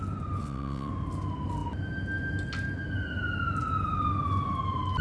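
Siren wailing outside, a tone that slides slowly down in pitch and jumps back up every few seconds, growing louder, with a low hum coming in near the end. Over it come a few light clicks of a metal fork against the non-stick pan.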